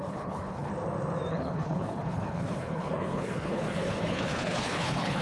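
Boeing 727 climbing out at takeoff power on its three Pratt & Whitney JT8D turbofans: a deep, steady jet engine noise that grows louder throughout, with a hissing top end that swells in the second half.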